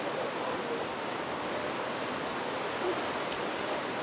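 Steady rushing noise of sea wash and wind heard from a moving ferry's deck, with a few faint short wavering tones in it.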